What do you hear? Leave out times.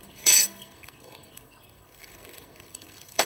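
Kitchen handling sounds.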